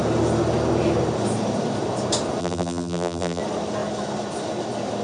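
City bus engine and road noise heard from inside the cabin: a steady low hum whose note changes about one and a half seconds in and then eases off a little. A single sharp click comes a little past two seconds.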